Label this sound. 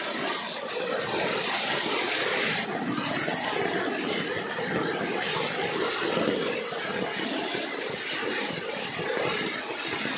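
floodwater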